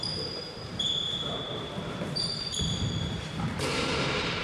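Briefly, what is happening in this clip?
Basketball court sounds: sneakers giving short high squeaks on the floor while a basketball bounces.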